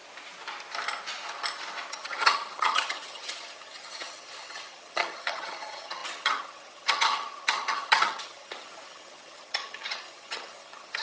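Filament spool and metal spool-holder rod being handled: irregular clicks, taps and light knocks as the spool is slid onto the rod and the rod is set back into the printer's holder arms.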